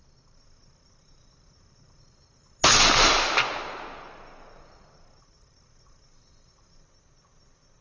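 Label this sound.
rifle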